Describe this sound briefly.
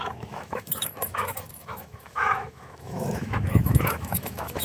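German Shorthaired Pointer growling and grunting in play close to the microphone as it mouths a rope toy.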